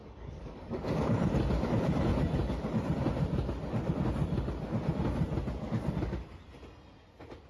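JR Shikoku 8000-series Anpanman limited express electric train passing close by, its wheels clattering rapidly over the rails in a loud rush that lasts about five seconds and then drops away quickly.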